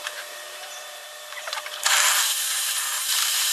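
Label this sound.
table saw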